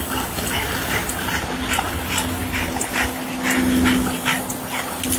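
A dog panting in quick, even breaths, about two or three a second, over a steady low hum.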